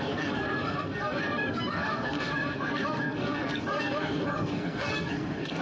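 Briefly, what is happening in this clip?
A flock of birds calling, many short overlapping calls.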